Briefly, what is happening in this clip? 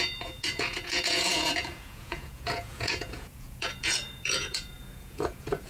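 Steel parts of an improvised bearing press clinking and scraping: the threaded bar is fed through the wheel hub and new bearing.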